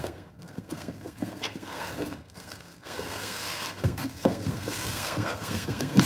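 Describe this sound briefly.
Cardboard box packaging being handled: scattered scrapes and knocks of the flaps being folded back and pulled open.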